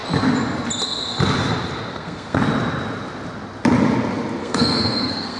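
Basketball bounced on a wooden gym floor at about one bounce a second, each bounce echoing through the hall.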